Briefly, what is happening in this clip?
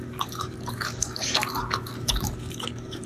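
Close-miked chewing of spicy chicken liver and gizzard curry with rice: wet mouth sounds with many small irregular clicks and smacks.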